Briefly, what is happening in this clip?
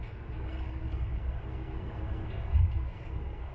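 Tsugaru Railway diesel railcar running along the track, heard from inside the car.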